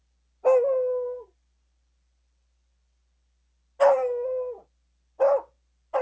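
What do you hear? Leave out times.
Dog vocalizations.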